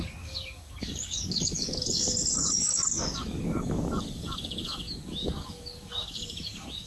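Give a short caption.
Songbirds chirping and singing.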